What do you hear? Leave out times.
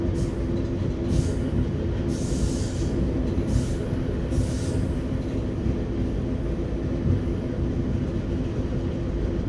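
RER B electric commuter train heard from inside the driver's cab, running through a station without stopping: a steady rumble of wheels on rail with a low steady hum. Several brief high hissing bursts come and go over it.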